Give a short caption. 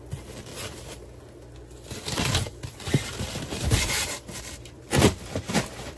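A styrofoam shipping box and its lid being handled, giving a series of irregular scraping and rubbing noises.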